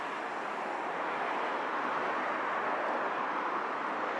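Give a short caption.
Road traffic on a multi-lane highway.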